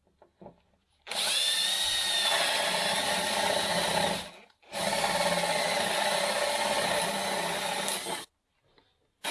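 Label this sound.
power drill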